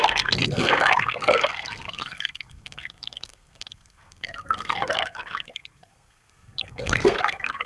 Ústí nad Labem-město, Czech Republic - bilina
tak tiekla bilina
Ústí nad Labem-Ústí nad Labem-město, Czech Republic, 6 March 2013